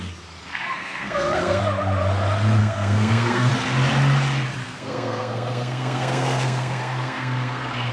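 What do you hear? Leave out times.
An 1100 bhp racing semi-truck drifting: its engine revs rise and fall again and again, with its tyres squealing and skidding on the asphalt.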